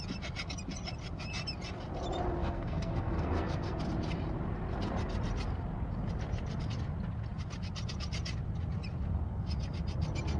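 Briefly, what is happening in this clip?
Wood lathe running with a gloved hand rubbing a pad of shellac over the inside of a walnut bowl: a quiet steady motor hum under soft, scratchy rubbing.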